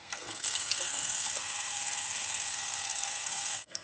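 Water gushing into a bathtub: a strong, steady rush that builds up over the first half-second and cuts off suddenly near the end.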